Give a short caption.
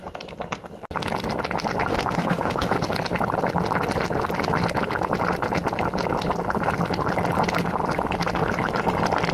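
Salt fish soup boiling in an aluminium pot, a steady bubbling.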